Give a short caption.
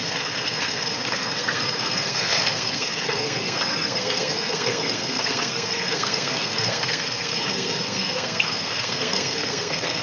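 Water from a garden hose pouring into a plastic basin, a steady gushing stream as the basin fills.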